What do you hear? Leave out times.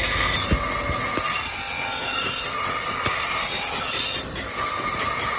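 Abrasive grinding wheel grinding the edge of a steel axe head.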